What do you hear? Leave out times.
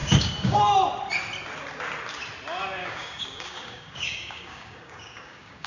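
Table tennis ball clicking off bats and the table in rallies, with a few louder knocks.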